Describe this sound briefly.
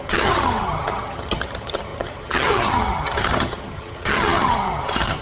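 A power tool spinning out the 10 mm bolts that hold a 4R100 automatic transmission's pump body to its pump cover.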